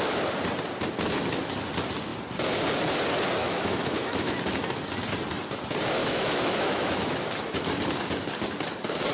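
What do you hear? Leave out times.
Fireworks display firing without pause: dense, rapid, overlapping bangs and crackles.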